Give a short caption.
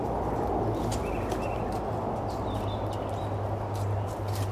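Steady hum of honeybees around an opened hive box, with small birds chirping now and then in the background.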